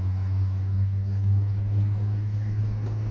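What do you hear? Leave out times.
Car engine droning steadily while driving.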